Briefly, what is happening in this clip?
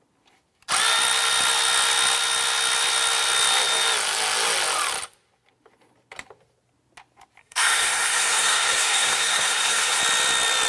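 Cordless electric ratchet whirring as it runs down valve cover bolts.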